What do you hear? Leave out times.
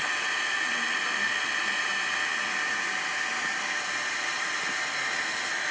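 A steady noise like a hiss with many held tones in it, loudest in the upper middle of the range.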